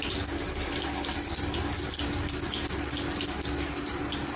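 Pieces of semolina and gram-flour batter shallow-frying in hot oil in a pan: a steady sizzle dotted with small crackles and pops.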